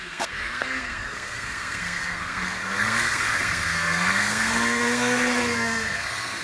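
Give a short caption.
Snowmobile engine revving up and down as the sled rides through deep snow.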